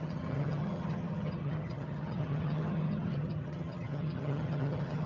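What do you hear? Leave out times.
Semi truck engine heard from inside the cab, pulling through traffic. Its pitch climbs and drops back several times, as with gear changes, over steady road noise.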